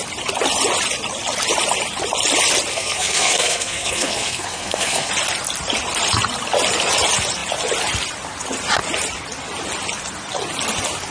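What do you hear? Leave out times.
Floodwater splashing and trickling close to the microphone, a steady run of many small irregular splashes.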